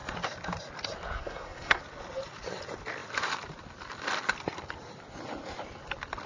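Small clicks and rustles of hands picking apart grilled fish on a mat of dry leaves, with some chewing and a sharp click about one and a half seconds in.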